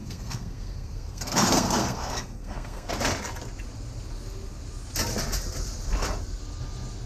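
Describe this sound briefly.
Sheet-metal fluorescent light fixture being taken apart with hand tools: intermittent scraping and rattling of metal and wire.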